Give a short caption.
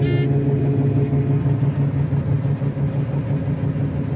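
John Deere 9660 STS combine's engine and unloading auger running, heard from inside the cab.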